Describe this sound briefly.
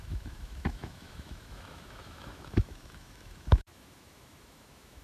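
Irregular low thumps and rumble on an outdoor microphone, like wind buffeting or handling of a handheld camera.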